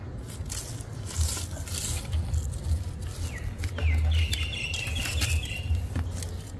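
Soft rubbing and rustling as a cat rubs its head and body against a wooden post, over a low steady rumble. A small bird chirps in the background from about three and a half to six seconds in.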